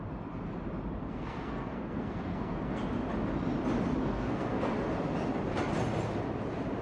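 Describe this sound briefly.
R46 subway train approaching and entering an underground station.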